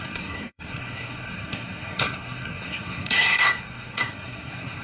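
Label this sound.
spoon and pot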